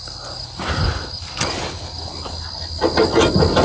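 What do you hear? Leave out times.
Light clicks and knocks of hand work on a pickup truck's door and hinge bolts.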